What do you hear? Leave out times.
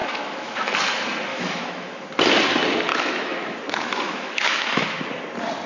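Hockey skate blades scraping and carving across the ice in repeated short strokes, with occasional thuds and knocks from goalie pads, stick and puck. A steady hum runs underneath.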